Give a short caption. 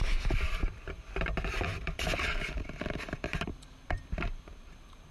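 Handling noise from a handheld camera being swung around.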